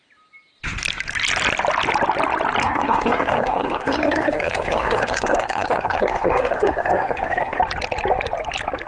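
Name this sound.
propeller wash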